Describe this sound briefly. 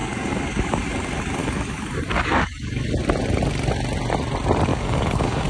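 Motorcycles running along a road, heard from a moving motorcycle.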